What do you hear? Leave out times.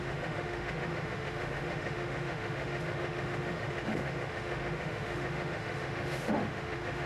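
John Deere tractor-backhoe's diesel engine idling steadily, with scattered sharp metal clanks and knocks as a steel ripper shank is pinned onto the backhoe stick.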